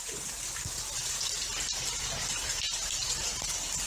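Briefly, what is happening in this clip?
Light rain falling on leaves and a small pond: a steady hiss scattered with sharp drips.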